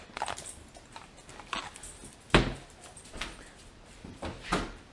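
German Shepherd dogs moving about on a hard floor: scattered light clicks and taps, with one louder thump about two and a half seconds in.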